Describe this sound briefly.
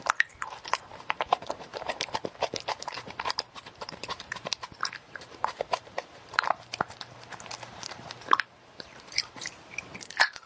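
Close-miked mouth sounds of biting into and chewing raw honeycomb: the wax comb gives a dense, irregular run of short clicks and crunches.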